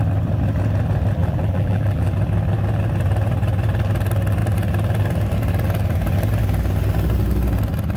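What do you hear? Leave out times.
Classic cars driving slowly past one after another, their engines running with a deep, steady exhaust rumble.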